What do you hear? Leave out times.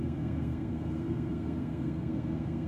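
Steady jet engine drone and rushing airflow heard inside the cabin of a Boeing 737 climbing out after takeoff: a deep, even rumble with several faint steady whining tones above it.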